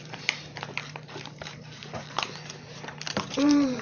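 Foil Capri Sun drink pouches crinkling and clicking in the hands as they are drunk through straws, a scatter of small irregular ticks. A short voiced sound comes near the end.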